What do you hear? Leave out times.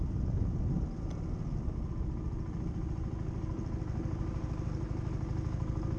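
Motorcycle being ridden: a loud, continuous low rumble of engine and road noise.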